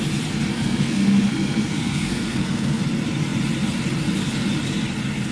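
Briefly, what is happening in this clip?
Large Claas Xerion tractor's diesel engine running steadily under load as it pulls a slurry tank and soil injector through the field.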